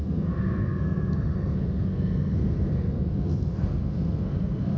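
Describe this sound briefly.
Cabin noise of a Boeing 737-700 climbing after take-off: a loud, steady rumble of airflow and its CFM56-7B turbofan engines, heard from a window seat beside the wing.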